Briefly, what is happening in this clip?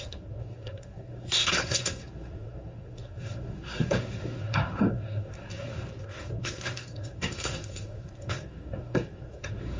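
Hands handling the scooter's electrical wires and cables.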